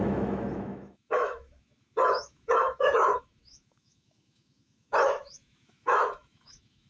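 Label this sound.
dog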